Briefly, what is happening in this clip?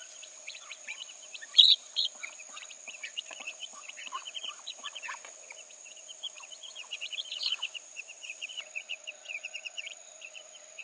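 Chicken chicks peeping.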